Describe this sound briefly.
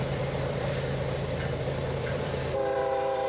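BNSF diesel freight locomotives approaching and passing, engines running steadily under a multi-tone air horn blowing long, long, short, long: the standard signal for a grade crossing. The last blast is the loudest and lower in pitch as the lead locomotive draws alongside.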